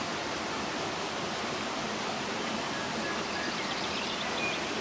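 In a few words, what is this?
ambient noise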